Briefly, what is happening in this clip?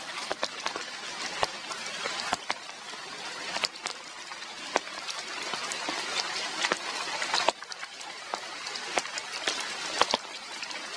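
Steady rain falling, a continuous hiss with many sharp drop hits scattered through it.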